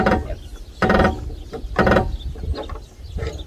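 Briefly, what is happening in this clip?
Car jack being cranked by its handle.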